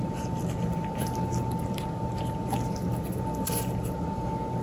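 A few faint clicks as the threaded injector of a windshield chip repair bridge tool is turned by a gloved hand, over a steady low hum.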